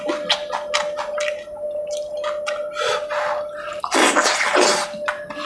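Close-up wet eating sounds: lip-smacking and chewing of saucy chicken curry eaten by hand, with a couple of louder slurps a little after three and a half seconds in.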